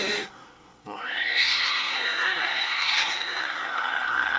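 A cat hisses briefly, then about a second in lets out a long, drawn-out yowl that wavers in pitch and keeps going. This is the sound of an agitated, defensive cat.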